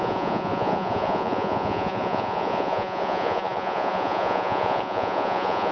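Flash-flood water flowing fast over a road, a loud, steady rush of water.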